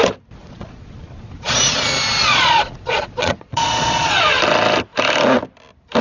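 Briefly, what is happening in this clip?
Cordless drill-driver driving stainless steel screws through brackets into cedar boards.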